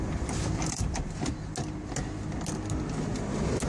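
Socket wrench with a 13 mm socket undoing a car's armrest mounting bolt: irregular, sharp metallic clicks and clinks, a dozen or so spread unevenly.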